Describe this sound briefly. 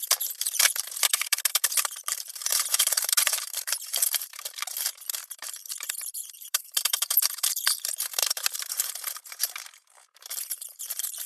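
Dense clatter and cracking of wood as a wooden cabinet is smashed apart with a sledgehammer and the broken boards are handled. The sound is thin.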